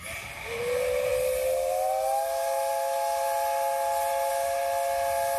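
JNR Class 8620 steam locomotive No. 8630's steam whistle blown in one long blast. It opens with a rush of steam hiss and then sounds as a chord of several tones that slide up slightly before settling. The note is held for about six seconds and cuts off abruptly.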